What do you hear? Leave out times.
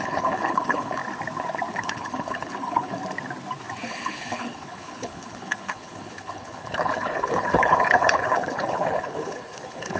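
Underwater sound of a scuba diver's breathing.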